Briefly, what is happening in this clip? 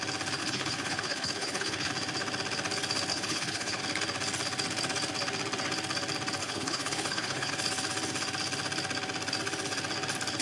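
Film projector running: a steady, fast mechanical clatter with a constant whine, unchanging and without breaks.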